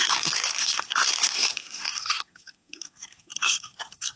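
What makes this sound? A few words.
candy wrapper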